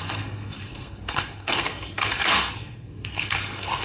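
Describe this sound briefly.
Hands handling boxed stationery sets and their plastic packaging: irregular taps, knocks and clicks of cardboard and plastic, with light rustling between them.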